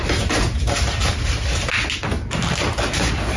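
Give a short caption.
Paper rustling with light taps and clicks as sticky notes and loose sheets of paper are handled, gathered and stacked on a desk, over a low steady room hum.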